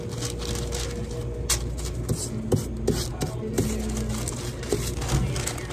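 Sheets of paper being spread and smoothed on a plastic cutting board, with a few sharp taps and rustles over a steady low hum.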